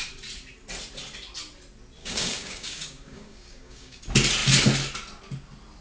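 Die-cast toy cars clinking and clattering as they are rummaged through and picked out, in a string of irregular knocks, with a louder clatter about four and a half seconds in.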